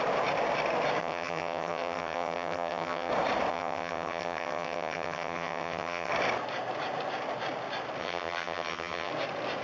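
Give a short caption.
S gauge model steam locomotive, a custom PRR M-1 4-8-2 built on an American Flyer K-5 boiler, running with a freight train: a steady whir of its motor and gearing with the rattle of wheels on the track.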